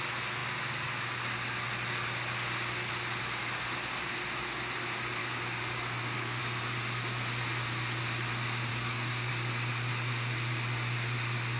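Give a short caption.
AT500H seed treating system running: steady motor and conveyor hum with a continuous mechanical hiss.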